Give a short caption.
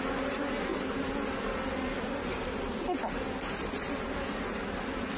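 Honeybee colony in an open hive giving a steady, dense hum, with a few sharp clicks and knocks scattered through it.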